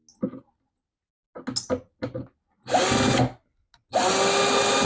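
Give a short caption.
Cordless drill/driver backing out the woofer's mounting screws from a wooden speaker cabinet. It gives three runs of steady motor whine, each winding down as it stops.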